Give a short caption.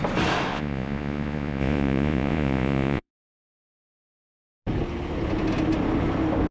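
JCB telehandler's diesel engine running steadily under way, heard from the driver's seat.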